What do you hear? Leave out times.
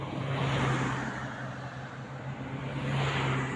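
Motorcycles passing on a paved road one after another, each engine and tyre noise rising as it approaches and fading as it goes by, about six passes in all.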